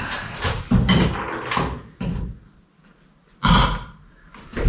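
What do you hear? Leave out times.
Clatter of demolition rubble and hand tools being worked: irregular knocks, scrapes and thuds.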